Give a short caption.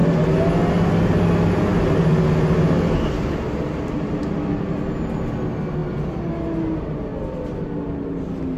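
Scania L94UB single-deck bus heard from inside the saloon, its engine pulling with a rising pitch.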